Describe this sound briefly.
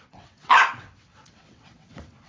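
Two dogs barking and play-growling in rough play, in repeated short bursts.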